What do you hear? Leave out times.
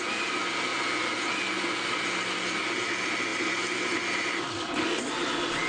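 Countertop jug blender motor running as it purées roasted red peppers, cheese and nuts into a thick pesto.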